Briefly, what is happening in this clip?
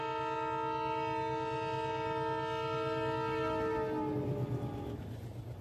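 Indian Railways diesel locomotive horn.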